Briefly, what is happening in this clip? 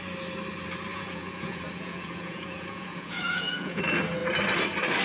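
Diesel engines running steadily.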